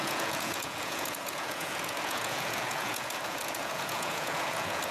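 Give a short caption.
Model freight train cars rolling past on the layout track: a steady rumble of wheels on rail with light clicking.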